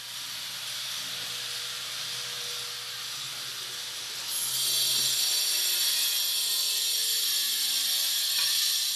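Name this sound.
hiss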